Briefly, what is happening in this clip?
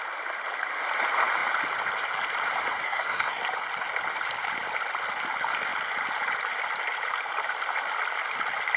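Steady wash of waves on a pebble shore.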